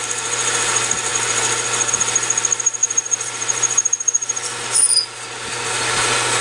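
Metal lathe running while a hand-fed parting tool cuts into a bushing, with a high-pitched squeal from the cut that wavers in loudness. The squeal stops about four and a half seconds in with a brief falling whine.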